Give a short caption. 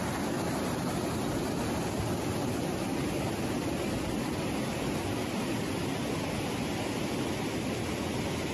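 Floodwater of a creek swollen by heavy storms, rushing and churning over fallen logs and debris.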